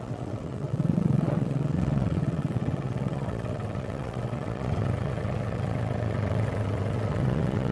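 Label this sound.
tractor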